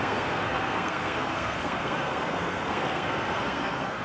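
A 1950s-built former Vestische tram moving slowly over the curved depot tracks: a steady running noise of wheels and motors.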